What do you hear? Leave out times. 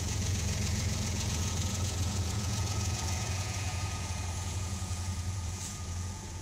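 Union Pacific diesel-electric freight locomotives passing close by, their engines running with a deep steady drone over a hiss of wheels on rail.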